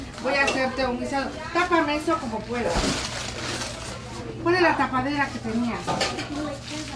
Casa Hogar Hijos de la LUNA, Oaxaca, Mexico - Cocina
Cocinando para los hijos de la luna